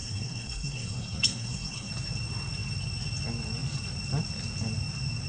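Steady high-pitched insect drone, with a single sharp click about one and a half seconds in and a few faint, short rising squeaks in the second half.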